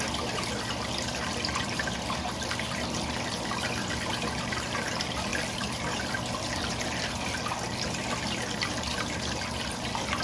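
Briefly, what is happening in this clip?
Aquarium water bubbling at the surface as a steady stream of air bubbles rises and bursts through it: a continuous trickling and splashing made of many small pops.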